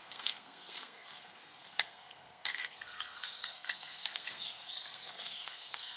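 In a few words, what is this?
birds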